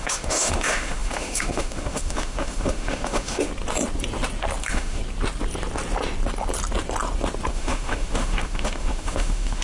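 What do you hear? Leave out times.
Close-up sounds of a person eating raw shell-on shrimp: biting, crunching and chewing, with many small clicks and a few louder crunches.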